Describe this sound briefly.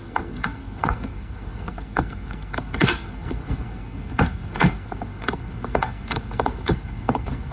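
Silicone push-bubble (pop it) fidget toy having its bubbles pressed in one at a time with a finger.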